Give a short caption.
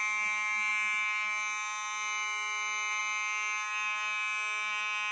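Simplex 4903-9219 mechanical fire alarm horn strobe sounding continuously after its pull station is pulled: a loud, steady, unbroken buzzing hum with many overtones.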